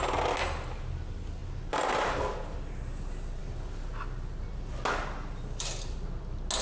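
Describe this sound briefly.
Kitchen dishes and utensils being handled on a counter: about six scattered clinks and knocks, some ringing briefly.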